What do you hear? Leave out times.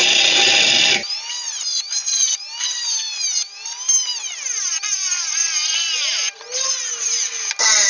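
Workshop power-tool noise in several abruptly cut segments, with whining tones, scraping and clicks, and short quieter gaps between them.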